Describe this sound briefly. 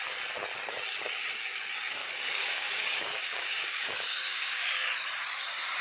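Angle grinder with a sanding disc running steadily against plywood, grinding the piece into shape: a steady high whine over a rough sanding hiss.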